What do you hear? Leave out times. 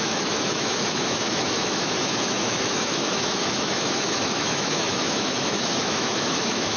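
Steady rush of a waterfall in full flow, water spilling over a mossy rock dome into a river.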